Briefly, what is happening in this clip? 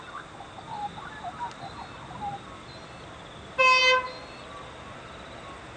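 Birds chirping.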